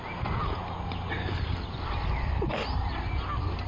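Long-handled weed puller levering a ragwort plant, roots and soil, out of grassy turf: faint and low, with one brief louder sound about three quarters through.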